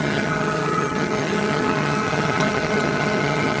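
Steady hum of a running machine, holding several fixed tones throughout, with a faint tick or two.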